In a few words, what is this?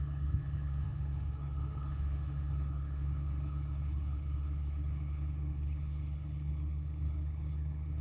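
lawn mower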